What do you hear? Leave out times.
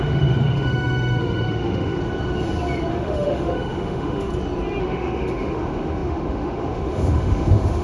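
Interior of a Yokohama Minatomirai Railway Y500 series electric train slowing to a stop.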